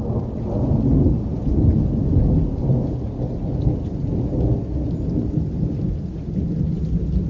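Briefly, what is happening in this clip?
A low, rolling rumble like thunder, starting abruptly out of silence, with a faint hiss above it.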